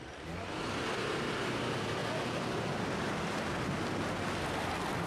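Jeep Wrangler driving hard through deep mud close by: engine running under load and tyres churning and throwing mud, a loud steady rush of noise that builds up about half a second in.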